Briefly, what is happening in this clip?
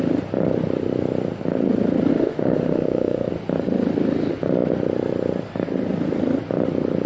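Domestic cat purring steadily.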